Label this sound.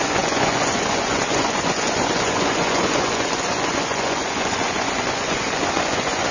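rain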